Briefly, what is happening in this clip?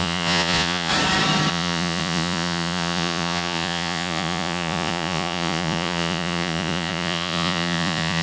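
iRobot Roomba 650 robot vacuum running over carpet: a steady low hum from its motor and brushes with thin, steady high whining tones over it, holding an even level throughout.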